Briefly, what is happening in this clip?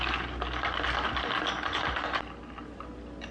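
Ice cubes and a straw clattering inside a plastic tumbler of iced coffee as it is stirred.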